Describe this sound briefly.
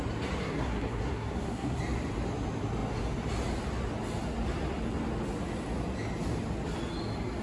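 New York City subway train pulling into an underground station and slowing along the platform. Its wheels on the rails make a steady heavy rumble, with clacks over the rail joints and a few short high squeals from the wheels.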